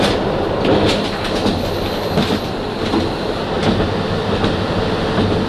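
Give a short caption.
KiHa 40 diesel railcar running at speed, heard from inside the car: a steady rumble of wheels and engine, with the clickety-clack of the wheels over rail joints.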